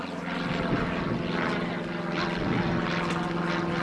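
A steady engine drone holding one pitch, with a rushing noise over it.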